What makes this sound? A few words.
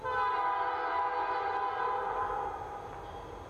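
train horn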